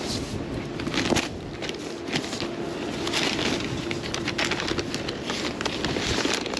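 Rustling and clicking of a paper takeaway bag being packed into a foil-lined insulated delivery bag, with the bag's lid and straps being handled. There is a sharp click about a second in.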